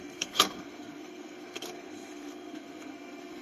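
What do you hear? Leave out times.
Light clicks and taps of hands handling a Commodore 64 circuit board and its parts.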